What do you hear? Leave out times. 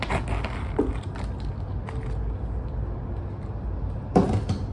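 Soft rustling and scraping as a small quilted leather zip pouch is handled, opened and has a card slid into it, with four sharp clicks spread through. A steady low hum runs underneath.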